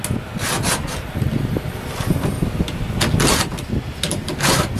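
Chain file strokes from a Codirom file-guide chainsaw sharpener pushed across the cutter teeth of a Stihl MS251C chain: short rasping scrapes, two close together near the start and two more after a pause, about three and a half seconds and four and a half seconds in. A steady low rumble runs underneath.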